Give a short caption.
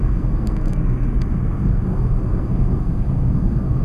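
Steady road and engine rumble of a car cruising at highway speed, heard inside the cabin.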